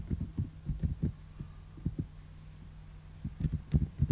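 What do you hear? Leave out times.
Computer keyboard typing in irregular bursts of keystrokes, heard mostly as low thumps, over a steady low electrical hum.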